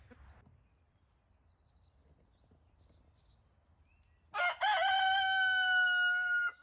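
A rooster crows once, a loud cock-a-doodle-doo of about two seconds starting about four and a half seconds in, its last note held level and cut off sharply.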